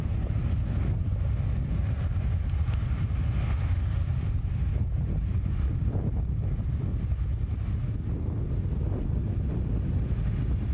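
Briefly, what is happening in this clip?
Steady rush of an Airbus A220's Pratt & Whitney geared turbofans at taxi power, heavily overlaid by wind buffeting the microphone, which gives a deep, constant rumble.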